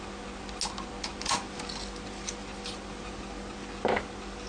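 Sharp metal clicks as the snap ring retaining the governor is worked off the output shaft of a Ford AOD transmission, twice about a second apart, then a duller knock near the end, over a steady low hum.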